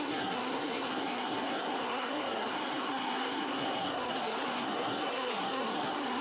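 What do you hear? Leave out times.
PVC foam board production line running: a steady machine drone with a constant hum and several higher whining tones.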